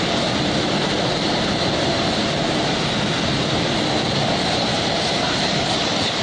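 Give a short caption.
Bottled-water production line machinery running: the rotary filling machinery makes a loud, steady mechanical whir and hiss with no distinct beats.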